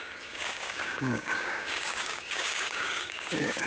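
Footsteps rustling through dry leaf litter, with a short laugh just over a second in and a spoken "yeah" near the end.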